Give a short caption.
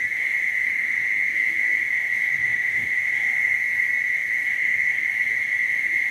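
Steady high-pitched insect drone, continuous and unchanging, with a few faint low sounds.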